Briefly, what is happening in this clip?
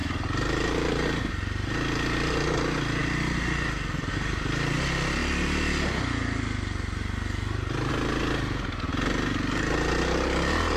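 Kawasaki KLX300R's single-cylinder four-stroke engine running hard on a trail, its pitch rising and falling as the throttle opens and closes, with a few sharp knocks along the way.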